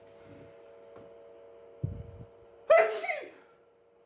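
A man's single sudden, loud, sneeze-like burst about three seconds in, preceded by a dull low knock, over a faint steady hum.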